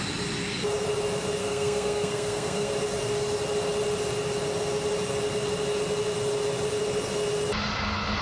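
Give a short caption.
Jet fighter engines running with a steady rumble and high whine.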